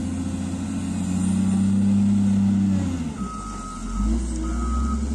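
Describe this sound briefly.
Caterpillar 950 wheel loader's diesel engine running and revving up and down as the machine works.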